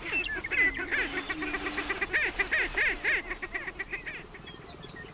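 Greater prairie-chickens calling on a lek: a chorus of quick high cackles and whoops, thickest from about a half to three and a half seconds in, over the males' low booming hoots. It thins out near the end.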